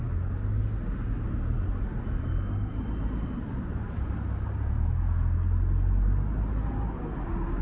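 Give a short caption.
Street traffic ambience: a steady wash of passing cars.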